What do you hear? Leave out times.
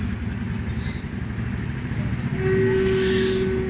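Steady low outdoor background rumble.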